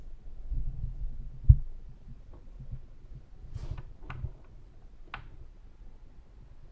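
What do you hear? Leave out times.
Handling noises: a few light clicks and low thumps.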